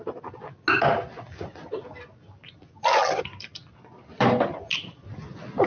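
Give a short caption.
A wine taster sipping wine and slurping it around the mouth: a series of short, wet mouth noises with pauses between them.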